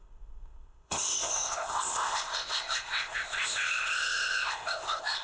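Cat screaming loudly and harshly, starting suddenly about half a second in and going on in rapid pulses.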